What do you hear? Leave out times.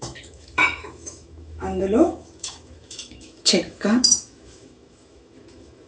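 Steel kitchen utensils clinking: several short, sharp knocks of a spoon and small steel bowl against each other and the pan.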